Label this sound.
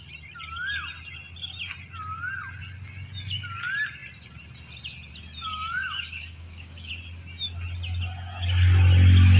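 cuckoo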